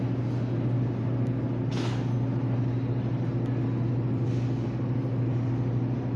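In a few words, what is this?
vending machine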